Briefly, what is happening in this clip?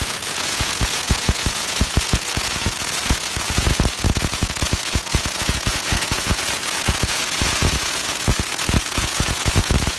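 Long strings of red firecrackers hung from tall poles going off in a dense, rapid, unbroken crackle of loud bangs.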